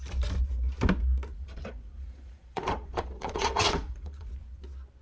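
Plastic hard-drive tray sliding and clicking into a NAS drive bay, followed by handling clicks and knocks on the NAS's plastic casing, with the loudest sharp clack about three and a half seconds in as the front cover is shut. A faint low hum lies underneath.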